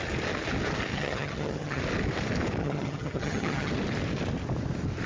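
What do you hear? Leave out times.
Wind buffeting the microphone of a handlebar-mounted camera on a moving fat bike: a loud, continuous rushing noise, mixed with the rolling noise of wide tyres on packed snow.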